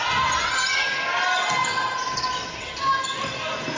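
A basketball being dribbled on a hardwood court in a large indoor hall, over the general murmur of the arena.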